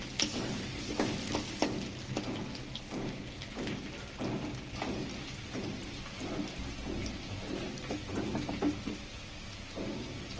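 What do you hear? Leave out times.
New potato chunks and sliced onion sizzling in hot oil in a karahi, with a spatula scraping and clicking against the pan as they are stirred and turned. It is a steady frying hiss, broken by frequent short knocks of the spatula.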